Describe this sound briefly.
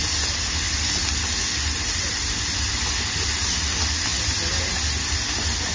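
Steady sizzling hiss of beef, broccoli and rice frying on a hot flat-top griddle, over a low steady rumble.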